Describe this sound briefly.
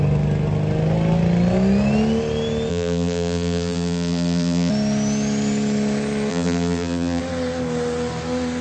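Modified diesel pickup truck pulling a sled at full throttle.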